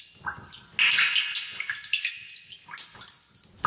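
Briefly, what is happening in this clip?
Water drops falling into a tub of water, plinking in different tones and at uneven speeds.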